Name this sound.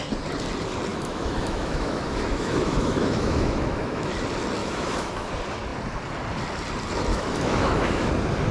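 ocean surf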